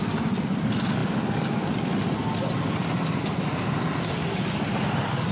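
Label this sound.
vehicle engine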